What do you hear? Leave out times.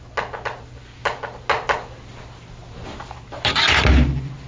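Chalk writing on a blackboard.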